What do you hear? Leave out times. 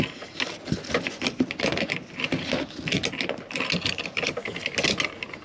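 Old caravan window trim strip being pulled by hand out of its channel in the window frame, making many irregular clicks, crackles and rustles.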